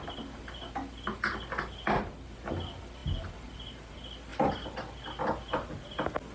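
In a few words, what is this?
cricket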